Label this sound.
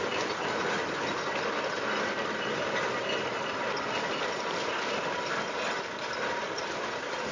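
steam roller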